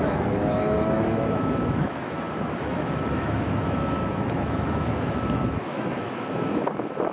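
Steady rumbling noise of vehicle traffic with a faint held tone, cutting off suddenly shortly before the end.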